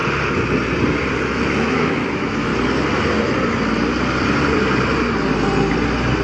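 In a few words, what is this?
diesel engine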